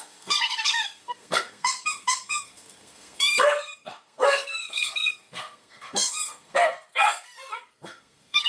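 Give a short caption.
Dog barking and yelping in rapid high-pitched bursts, again and again.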